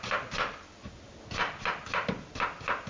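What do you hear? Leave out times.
Chef's knife chopping an onion on a plastic cutting board.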